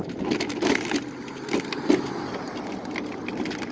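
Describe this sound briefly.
Mobility scooter rolling along a concrete sidewalk: a steady motor hum under frequent, irregular clunks and rattles as the wheels run over the slab joints and cracks.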